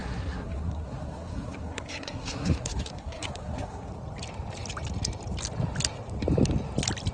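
Low wind rumble on the microphone outdoors on open ice, with scattered small clicks, and a rustling burst of handling noise near the end as the phone moves.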